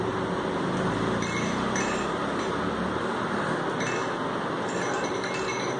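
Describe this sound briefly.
Light clinking and chiming from a baby's roly-poly tumbler toy as it is pushed and rocks on a stone floor, with scattered small clicks over a steady hiss and a faint hum.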